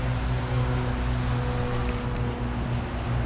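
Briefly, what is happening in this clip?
Tour boat's engine running steadily underway: a constant low drone with a rushing haze of wind and water over it.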